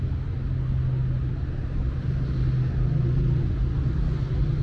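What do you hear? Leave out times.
Street traffic.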